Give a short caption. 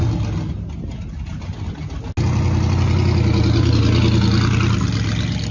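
Large V8 engine of a custom motorcycle trike running at low speed and being revved as the trike pulls away.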